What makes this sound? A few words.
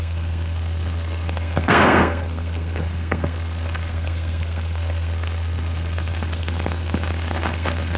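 gunshot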